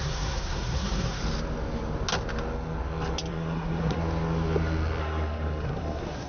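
Street traffic: a vehicle engine running with a steady low hum, joined by a loud hiss that cuts off sharply a little over a second in, and a few sharp clicks.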